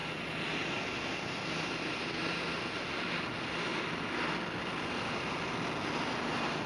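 Diesel super stock pulling tractor running flat out under heavy load as it drags the weight-transfer sled down the track, a dense steady engine noise with a steady high whine on top.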